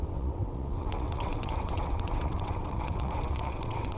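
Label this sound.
fishing reel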